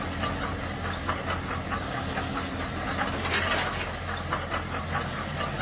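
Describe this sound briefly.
Radio-controlled CAT toy bulldozer running steadily as it crawls over dirt, a continuous low hum with a dense mechanical rattle over it.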